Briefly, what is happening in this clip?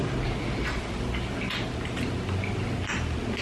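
A person chewing a mouthful of food, with scattered short mouth clicks and smacks.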